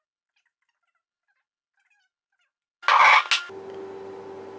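Dead silence for about three and a half seconds, then one short, loud pitched cry lasting about half a second. After it comes a faint, steady hum with a single clear tone.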